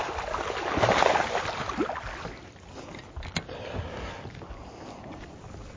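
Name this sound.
fish splashing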